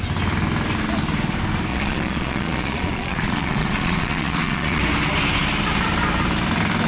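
A motor running steadily with a low hum.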